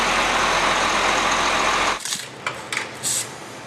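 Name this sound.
tractor engine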